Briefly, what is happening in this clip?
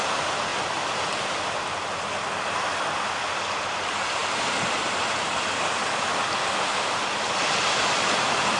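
Sea waves washing on a rocky shore: a steady surf hiss that surges louder every so often as a wave comes in.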